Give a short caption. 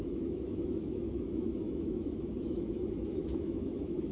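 Steady cabin noise inside an Airbus A320neo airliner in flight on descent: an even, unbroken rumble of its CFM LEAP-1A turbofan engines and the airflow over the fuselage.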